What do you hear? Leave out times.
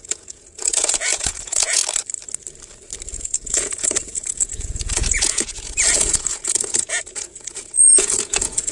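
Hawfinch cracking and picking through black sunflower seeds in a plastic bottle feeder: bursts of sharp clicks and crackles, with seeds rattling against the plastic, separated by short pauses.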